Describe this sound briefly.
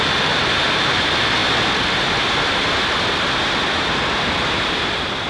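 Falcon 9 rocket's nine Merlin first-stage engines at liftoff.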